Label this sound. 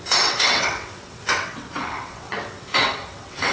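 metal clinks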